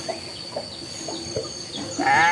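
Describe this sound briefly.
Roosters crowing and goats bleating in turns.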